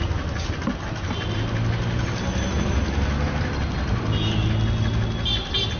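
Street traffic noise with a motor vehicle's engine running steadily close by, a low rumble throughout. A few brief high-pitched tones sound about four and a half to five and a half seconds in.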